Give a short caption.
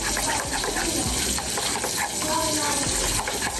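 Pancake batter sizzling and crackling on a flat griddle, with faint voices in the background.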